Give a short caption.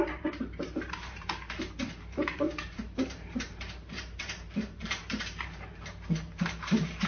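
Long-haired dachshund whimpering in short repeated whines, mixed with many quick sharp scratching clicks, as it fusses at the gap where a puppy is sleeping.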